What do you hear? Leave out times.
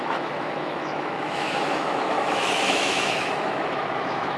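Lorry's diesel engine running steadily as it manoeuvres slowly with the locomotive on its bed.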